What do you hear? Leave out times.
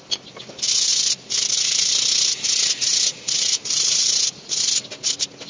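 Brake pad being sanded by hand across its friction face.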